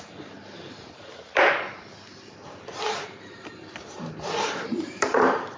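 Small knife cutting a block of cheese on a plastic cutting board: two sharp knocks of the blade against the board, about one and a half seconds in and near the end, with quieter slicing strokes between.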